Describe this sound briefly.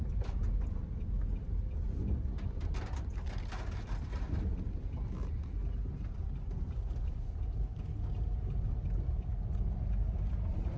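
Steady low rumble of a car's engine and tyres on a wet road, heard from inside the cabin.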